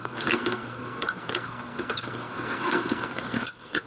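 Irregular light clicks and small scrapes of a box knife being handled and worked into a cardboard toy box to cut it open.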